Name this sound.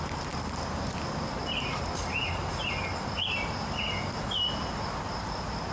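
insect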